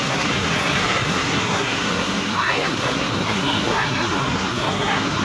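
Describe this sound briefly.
Steady road traffic noise heard from a moving scooter in city traffic, with faint indistinct voices talking.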